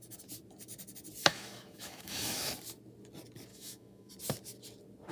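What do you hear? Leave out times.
A pen scratching across paper laid on a paper plate in quick, short strokes while drawing.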